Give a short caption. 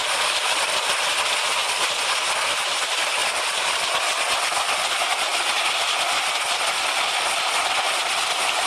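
Mountain stream and a small waterfall pouring over rocks close to the microphone.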